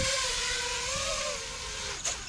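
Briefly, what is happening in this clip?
Six-inch FPV quadcopter's brushless motors and propellers whining in a hover, the pitch wavering up and down as the throttle is worked.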